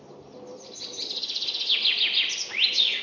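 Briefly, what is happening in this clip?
Songbirds singing.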